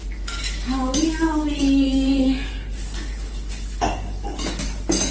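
Eating utensils clinking and knocking against dishware, a few sharp knocks spread through, with a drawn-out voiced hum from the eater about a second in. A steady low electrical hum runs underneath.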